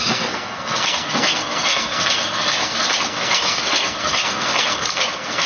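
Workshop machinery running with a rapid, even mechanical ticking clatter over a steady hum.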